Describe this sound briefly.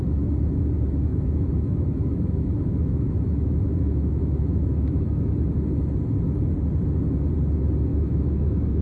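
Jet airliner cabin noise in flight: a steady low rumble of the engines and rushing air, heard from a window seat.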